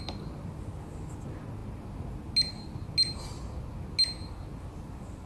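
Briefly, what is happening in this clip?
Four short, high-pitched beeps from a Megger MIT1020/2 insulation resistance tester as its front-panel buttons are pressed.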